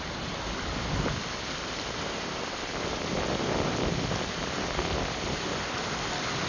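Steady rushing noise of floodwater on a flooded road, with a low rumble underneath and a slight swell about a second in and again around four seconds.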